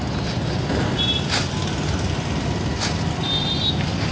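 Wind buffeting the microphone as a steady low rumble, with two short high beeps a couple of seconds apart and a few sharp clicks.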